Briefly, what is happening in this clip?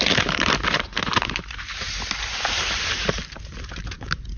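A plastic bag crinkling as it is handled.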